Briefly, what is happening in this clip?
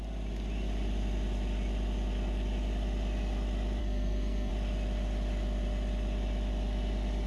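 Mini excavator's engine running steadily while its OSA hydraulic breaker hammers at a buried boulder.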